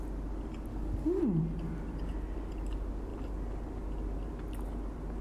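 A woman chewing a mouthful of boiled wonton, with a short hummed "mm" about a second in whose pitch rises and then falls. A steady low hum runs underneath.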